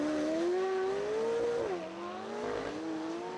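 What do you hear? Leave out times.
The twin-turbo V8 of a Novitec-tuned McLaren 720S rumbles at low revs.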